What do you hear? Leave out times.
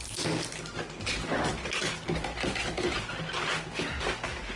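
Cardboard packaging being handled: a box's flaps prised open and the inner box slid out, with irregular scraping and rustling of cardboard.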